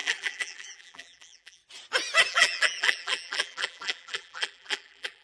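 A person laughing in a quick run of short, high-pitched giggles, softer at first and louder from about two seconds in.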